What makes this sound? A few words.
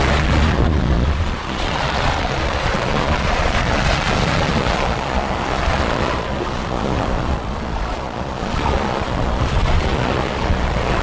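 sea waves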